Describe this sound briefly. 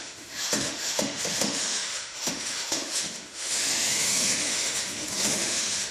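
Small toy remote-control car's electric motor and gears whirring and rasping in stop-start bursts as it drives over a wooden floor.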